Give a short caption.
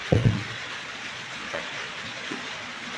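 Steady hiss of rain, with knocks of aluminium cooking pots and lids being handled on a mud wood-fire stove.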